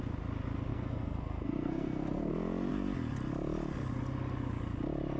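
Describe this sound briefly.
Dense frog chorus: many frogs calling continuously in a loud, overlapping drone.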